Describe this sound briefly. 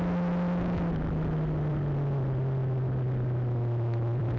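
Motorcycle engine running under way on the ride, its pitch rising and falling with the throttle.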